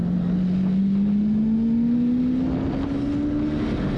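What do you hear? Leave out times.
A vehicle engine droning steadily on the move.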